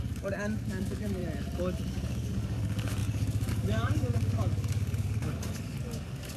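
Motorcycle engine idling close by: a steady low throb that grows stronger toward the middle and fades near the end, with street chatter over it.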